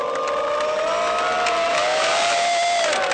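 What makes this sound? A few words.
cheering group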